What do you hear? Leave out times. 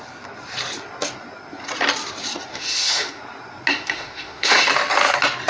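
A sheet of printer paper being folded and creased by hand on a wooden tabletop: scattered crinkles and rubbing as fingers press along the folds.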